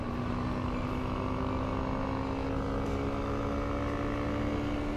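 Motorcycle engine heard from the rider's seat, held at steady high revs and climbing slowly in pitch as the bike accelerates, over a heavy low wind rumble.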